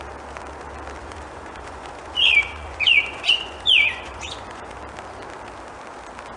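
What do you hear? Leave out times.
American robin singing: three bouts of short whistled phrases, each sliding down in pitch.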